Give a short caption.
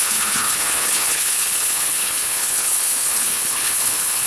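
Corded circular saw cutting lengthwise along a curved line through pine boards, running steadily under load with a high motor whine.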